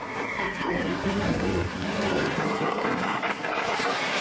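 Expedition Everest steel roller coaster train rushing along its track, wind buffeting the microphone, with a low rumble throughout. A high held tone sounds through the first second.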